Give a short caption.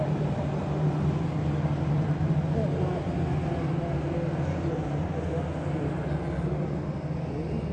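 A pack of ministox, Mini-based stock cars, racing: several small engines running hard at once.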